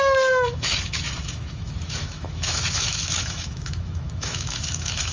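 A child's voice trails off with a falling pitch in the first moment. Then come faint rustles and small clicks of fingers handling and squeezing a small soft panda squishy toy.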